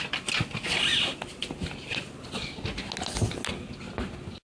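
Scattered light clicks and rustling handling noise, with no engine running, cutting off abruptly to silence near the end.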